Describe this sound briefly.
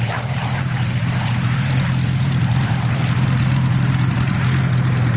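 Hawker Hurricane's Rolls-Royce Merlin V12 engine running steadily at low power as the fighter taxis, its propeller turning, with a deep steady drone and a rushing hiss over it.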